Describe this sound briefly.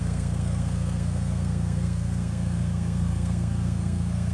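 Mitsubishi Lancer Evolution VIII MR's turbocharged 4G63 inline-four, a G-Force built complete engine, idling steadily.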